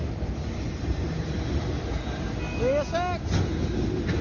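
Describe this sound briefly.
Autorack freight cars rolling past on the rails with a steady rumble.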